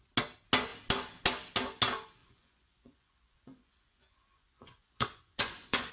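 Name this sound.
hammer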